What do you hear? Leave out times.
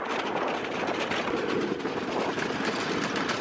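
Quad bike (ATV) driving along a rough dirt track: the engine runs steadily under a constant clatter of small knocks and rattles as it goes over the bumps.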